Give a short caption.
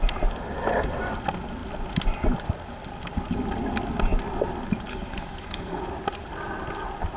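Scuba diver's breathing heard underwater.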